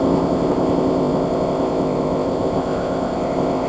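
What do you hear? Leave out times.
Outboard motor running steadily at speed while towing two kneeboarders, with a rush of water and wake spray.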